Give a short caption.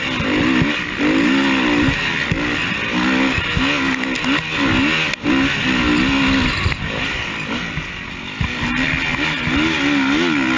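KTM motocross bike engine, heard close from the bike, revving hard up and down as the rider accelerates and backs off the throttle. The throttle is briefly cut several times.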